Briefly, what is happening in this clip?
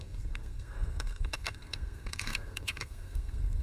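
Several short metallic jingles and clicks, some in quick clusters, over a low rumble of wind on the microphone while walking through tall grass.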